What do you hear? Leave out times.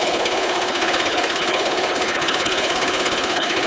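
Baileigh MH-19 power hammer running with planishing dies, pounding a sheet-metal panel in a fast, continuous rattle of blows to smooth out shrink marks.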